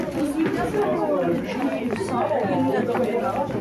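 Indistinct chatter: several people talking at once, their overlapping voices unclear.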